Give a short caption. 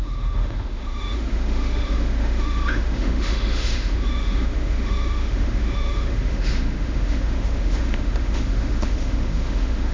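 Diesel dump truck loaded with gravel, its engine running as it reverses, with the back-up alarm beeping steadily.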